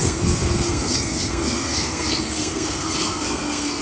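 Brisbane electric suburban train running on the rails, with a steady hum and a rhythmic hiss repeating about three times a second.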